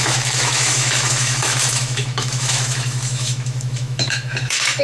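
Light clicks and clatter of small plastic paint pots and paintbrushes being handled on a tabletop, with one sharp click near the end, over a steady low hum.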